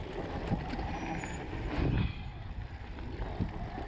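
Mountain bike rolling fast over a bumpy dirt trail: a steady rumble of tyres and frame, with a heavier jolt about two seconds in.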